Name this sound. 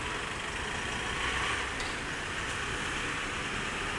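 truck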